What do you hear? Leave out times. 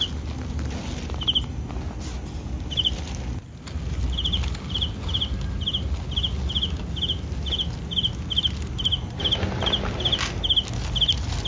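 An insect chirping.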